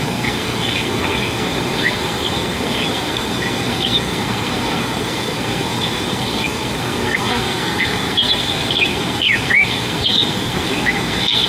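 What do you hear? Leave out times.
Wild birds calling in the bush: many short, high chirps and whistles come and go over a steady background hiss.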